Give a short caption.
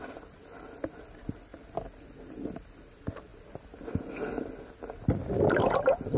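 Underwater sound picked up by a submerged camera as a diver swims: scattered sharp clicks and knocks.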